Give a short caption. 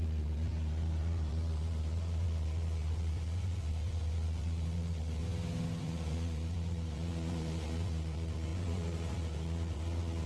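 Cessna 172's piston engine and propeller running steadily.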